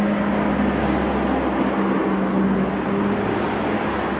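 Steady low background drone with a hum, without clear breaks.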